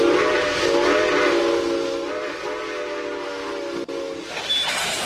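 Steam locomotive chime whistle blowing one long blast, several notes sounding together as a chord, which breaks off abruptly about four seconds in. Rumbling train noise with hiss follows.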